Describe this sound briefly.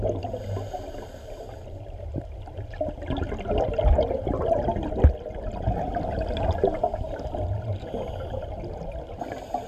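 Scuba diving heard underwater: the gurgling, bubbling rush of divers' exhaled bubbles and regulator breathing, with a few brief hissy bursts spread through it.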